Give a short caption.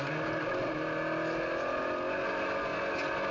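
Citroen C2 rally car's engine at full effort, heard from inside the cabin, its pitch climbing and dropping again and again as the car is driven flat out.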